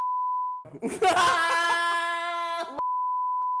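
A steady 1 kHz censor bleep, then a long drawn-out vocal sound, then a second bleep near the end: the answer is bleeped out.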